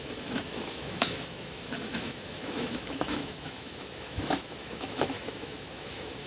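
Pringles potato crisps crunched while eating, with a hand reaching into the cardboard Pringles tube: scattered sharp crunches and clicks, the sharpest about a second in.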